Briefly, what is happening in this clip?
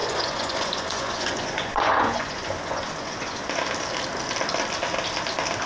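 Hake-mince cutlets frying in oil in a pan: a steady sizzle with small crackles.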